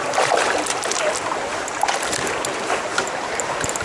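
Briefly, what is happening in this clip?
A hooked largemouth bass splashing and thrashing at the surface beside a bass boat, over water lapping at the hull.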